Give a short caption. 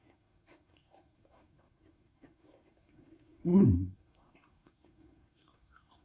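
Close-up chewing and biting of breaded fish and chips, with soft crunches and small wet mouth clicks throughout.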